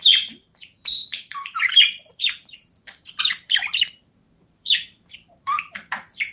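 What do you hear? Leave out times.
Budgerigars chirping and warbling close up: an irregular run of short, quick chirps and chatter, broken by a few louder, sharp calls.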